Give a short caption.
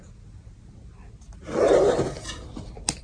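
Unboxing handling sounds: scattered clicks and crackles of the phone's box and packaging being handled.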